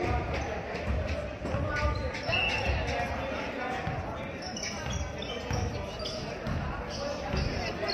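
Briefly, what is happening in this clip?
A basketball bouncing on a wooden gym floor, repeated low knocks echoing in a large sports hall, under the voices of players and spectators.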